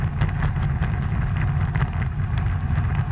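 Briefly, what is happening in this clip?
Steady driving noise from a moving road vehicle.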